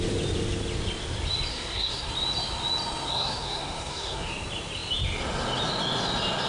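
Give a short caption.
Small birds chirping and trilling, many short high notes in quick runs, over a steady outdoor background hiss that swells now and then.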